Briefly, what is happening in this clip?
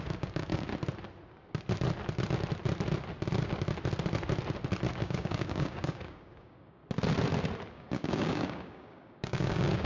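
Aerial firework shells bursting.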